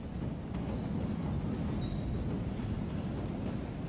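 Large audience sitting down together: a steady low rustle and shuffle of many people settling into their seats.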